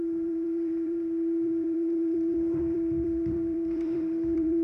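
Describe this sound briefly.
A sustained pure tone held steady as a drone in the dance piece's soundtrack.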